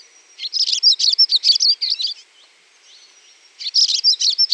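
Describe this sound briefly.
Songbird singing.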